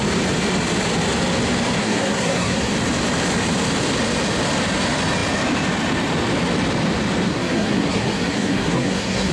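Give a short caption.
Union Pacific freight train's covered hopper cars rolling past close by: a loud, steady noise of steel wheels running on the rails.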